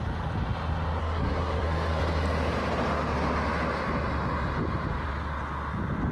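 A road vehicle passing close by, its tyre and engine noise swelling to a peak about three seconds in and then fading, over a steady low engine hum.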